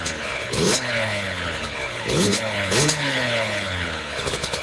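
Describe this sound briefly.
Small Yamaha YZ two-stroke dirt bike engine revved in about five quick throttle blips, each rising sharply and dropping back.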